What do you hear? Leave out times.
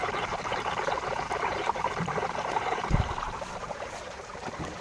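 Flushing agent and pressure blowing out of a hose end held under water in a bucket, bubbling steadily, as R-141b is pushed through a refrigerator's sealed system to drive out dirt and oil.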